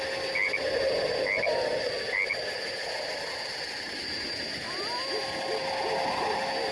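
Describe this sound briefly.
Frogs croaking in a chorus, with short calls overlapping throughout. High chirps come in quick sets of three several times, over a steady high tone.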